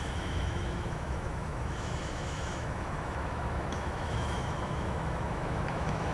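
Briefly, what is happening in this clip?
Outdoor evening ambience: a steady low rumble.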